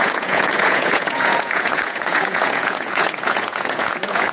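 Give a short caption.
Stadium crowd applauding, many hands clapping close by, over a hum of crowd voices.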